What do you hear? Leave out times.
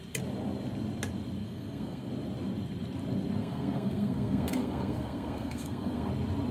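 A metal spatula and ladle click and scrape against an aluminium wok.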